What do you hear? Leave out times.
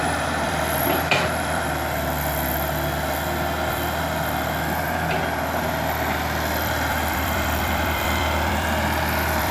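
Komatsu PC120 crawler excavator's diesel engine running steadily under work as the arm digs, its note rising and falling.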